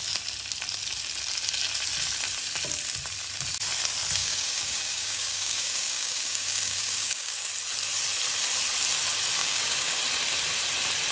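Cauliflower slices sizzling steadily as they fry in olive oil in a pan. Near the end comes a clatter as a glass lid is set on the pan.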